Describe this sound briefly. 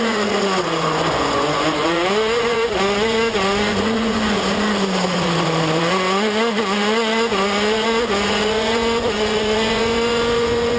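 KZ2 shifter kart's 125 cc two-stroke single-cylinder engine at racing speed, heard on board. The engine note repeatedly drops as the kart slows for corners and climbs again as it accelerates out.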